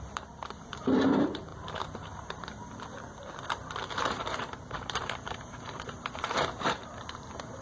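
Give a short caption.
Plastic bag of wheat flour crinkling and rustling on and off as it is handled and flour is poured from it into a glass.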